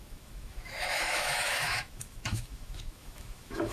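Rotary cutter blade rolling through a fabric strip on a cutting mat, one stroke lasting about a second with a rough hiss. A few light clicks follow as the ruler and cutter are handled.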